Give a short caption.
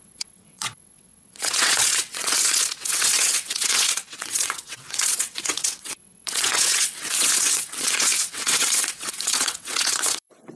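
Foam-bead slime (floam) crackling and crinkling as it is sliced and pulled apart by hand.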